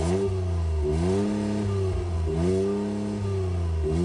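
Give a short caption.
Toyota GR Yaris's 1.6-litre turbocharged three-cylinder engine through a TOM'S stainless steel barrel aftermarket exhaust. It idles.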